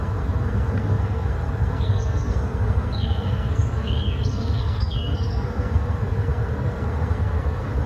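Wind in a pine forest: a steady rush with a low rumble. From about two seconds in, a songbird sings a short phrase of quick whistled notes that lasts a few seconds.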